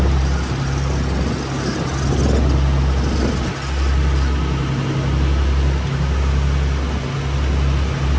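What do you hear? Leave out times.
Sport-fishing boat's engines droning steadily underway, with the rush of the churning wake and wind.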